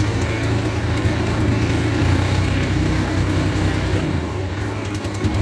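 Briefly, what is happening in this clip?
John Deere 1520 tractor's three-cylinder engine just started and running steadily at idle.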